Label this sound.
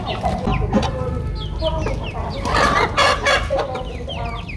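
chickens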